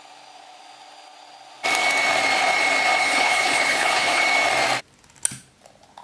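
Electric hand mixer whipping cream in a ceramic bowl, a steady motor whir with a whine, running moderately at first and much louder from about two seconds in, then cutting off abruptly. A few sharp clicks follow as the metal lid of a glass jar is worked open.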